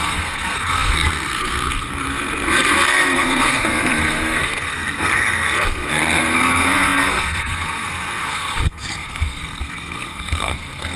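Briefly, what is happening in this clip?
Motocross bike engine revving up and falling back again and again as it accelerates and shifts through the gears.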